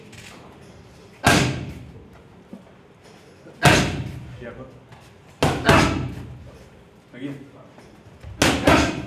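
Punches smacking into padded focus mitts: a single loud smack, another about two seconds later, then two quick two-punch combinations, each hit ringing out in the echo of a large gym hall.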